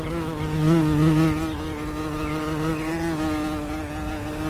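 Flying insect buzzing close by: one steady buzz with a slight wobble in pitch, a little louder about a second in.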